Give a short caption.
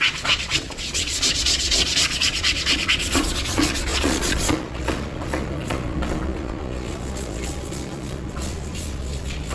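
Adhesive-backed reinforcing film being rubbed and pressed flat onto a foam wing.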